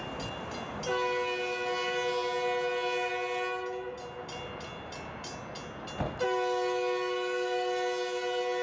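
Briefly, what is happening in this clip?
KLW NZE15B genset switcher locomotive blowing its horn for a grade crossing: two long blasts.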